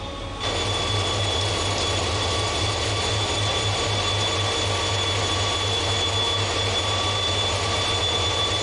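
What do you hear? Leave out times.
Metal clinks and knocks as cast brake blocks are handled and fitted at a diesel locomotive's bogie wheel, over a low workshop hum.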